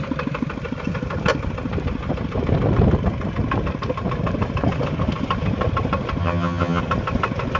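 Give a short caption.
Kubota RT140 Plus walking tractor's single-cylinder diesel engine running under load in wet mud, with an even, rapid beat of firing strokes.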